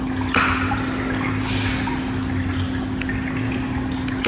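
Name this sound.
clicks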